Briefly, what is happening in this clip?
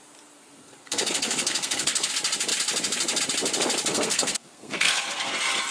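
Air-driven hydraulic boat-lift jacks pumping.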